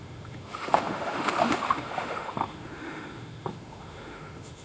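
Water splashing and sloshing for about two seconds, starting about a second in, then quieter lapping: an Australian pelican paddling and lunging after a hooked fish at the surface.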